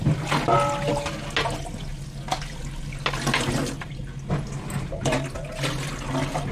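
Tap water running into a steel sink while cut pointed gourd and potato pieces are rinsed by hand in a plastic colander: steady splashing with irregular knocks and clatter, and a brief ringing knock about half a second in.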